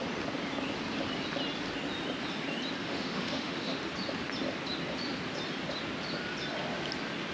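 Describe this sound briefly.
Outdoor ambience: a steady background hiss with faint, short bird calls scattered throughout.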